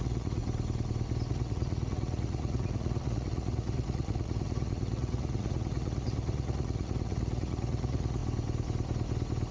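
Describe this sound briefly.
BMW R nineT Scrambler's 1170 cc air/oil-cooled boxer twin idling steadily with an even pulsing beat.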